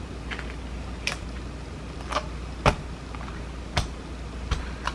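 About half a dozen light clicks and taps, irregularly spaced, the sharpest about three seconds in, as a diamond-painting sticker covered in resin beads is peeled from its paper backing and pressed down onto a clear plastic planner cover.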